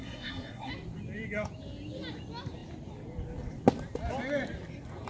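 Scattered voices of players and spectators calling out across a ballfield, with one sharp knock about three and a half seconds in.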